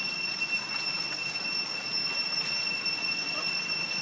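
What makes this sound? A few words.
whine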